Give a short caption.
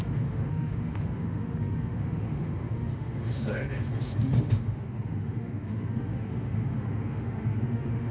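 Steady low rumble of a car driving along a highway, heard from inside the cabin. A few brief short noises stand out.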